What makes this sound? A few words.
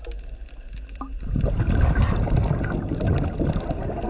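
scuba bubbles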